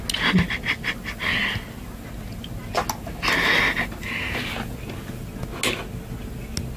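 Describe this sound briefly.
Knife and fork clicking and scraping on a plate as pieces of meat are cut, with a dog's breathing close by in short spells.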